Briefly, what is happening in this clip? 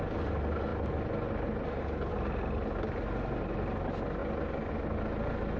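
Isuzu KB 300 TDi's 3.0-litre turbo-diesel engine running steadily at low revs, heard from inside the cab.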